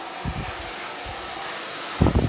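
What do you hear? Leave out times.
Handheld hair dryer running steadily, a constant whooshing hiss with a steady motor hum.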